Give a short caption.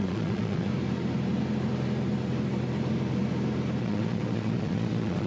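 Cabin drone of a Cessna 172XP in flight: its six-cylinder Continental IO-360 engine and propeller running steadily, heard from inside the cockpit.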